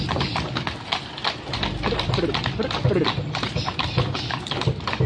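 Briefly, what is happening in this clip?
Hooves of a pair of Bucovina draft horses clip-clopping on a paved road as they pull a cart, with voices in the background.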